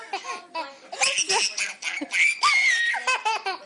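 A toddler giggling and laughing uncontrollably in a string of short, high-pitched bursts.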